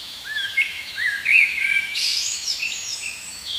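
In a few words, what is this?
songbird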